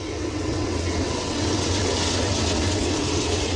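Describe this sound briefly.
Diesel locomotive air horn sounding for a grade crossing.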